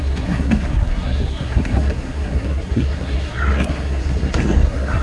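Small waves lapping and slapping against moored small wooden sailboats and jetty posts in shallow lake water, with scattered light clicks over a steady low rumble.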